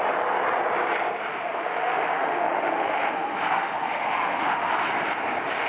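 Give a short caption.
F-15 Eagle fighters' twin turbofan engines at take-off power, a steady loud jet rumble heard from a distance as the jets roll down the runway.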